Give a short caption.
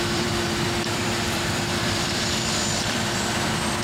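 New Holland T7 tractor's diesel engine running as it drives across the field with a grain trailer, slowly growing louder as it approaches, with a few sharp knocks.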